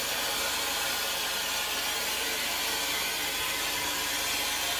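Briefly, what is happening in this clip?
Steam locomotive heard from inside its cab: a loud, steady noise of steam and machinery with no clear beats.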